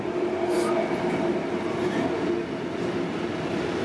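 Container freight train rolling through the station: a steady rail noise with a held, steady tone running under it.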